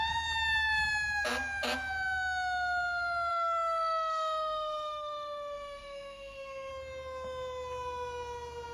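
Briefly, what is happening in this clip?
Fire engine's mechanical siren winding up to a high wail.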